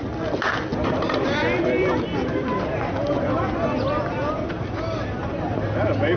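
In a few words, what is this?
softball bat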